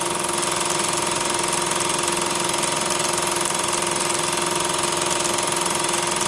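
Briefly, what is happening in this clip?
Steady, unchanging mechanical hum and hiss with two held tones, one low-middle and one higher. It runs on unchanged through the picture cuts, so it is not the trains shown: regular 8mm film carries no soundtrack.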